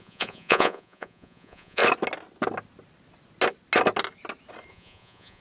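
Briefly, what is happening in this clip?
Blade chopping and working bamboo.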